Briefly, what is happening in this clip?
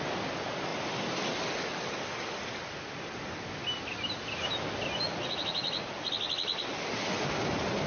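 Surf on a sandy beach, a steady rush of breaking waves that swells and eases.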